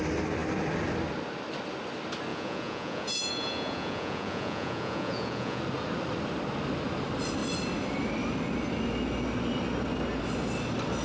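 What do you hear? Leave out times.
A 1952 PCC streetcar rolls past on street track.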